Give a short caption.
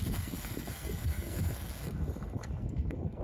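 Wind rumbling on the microphone aboard an open fishing boat on a lake.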